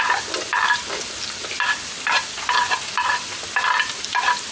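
A wooden spoon scraping diced vegetables off a glazed ceramic plate into a pan: about ten quick scrapes and knocks, the plate ringing briefly after each stroke.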